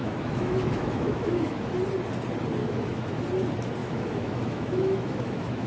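Domestic pigeons cooing: short, low coos repeating every second or so over a steady background hiss.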